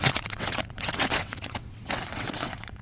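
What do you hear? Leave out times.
Clear plastic bags crinkling as they are handled.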